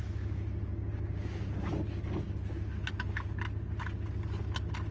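Car engine and road noise heard from inside the cabin: a steady low rumble. A series of light clicks comes about three to five seconds in.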